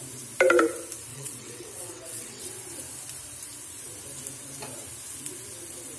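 Kababs frying in oil on a flat griddle (tava): a faint steady sizzle with light scattered crackles. A brief, loud pitched sound cuts in about half a second in.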